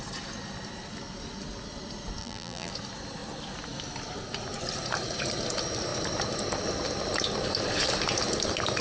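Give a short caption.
Plantain slices frying in a pan of hot oil: a steady sizzle with many small crackles and pops.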